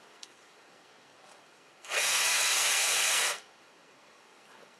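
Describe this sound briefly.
Cordless drill spinning a 4.8 mm round chainsaw file against a chain tooth, sharpening a dull chainsaw chain.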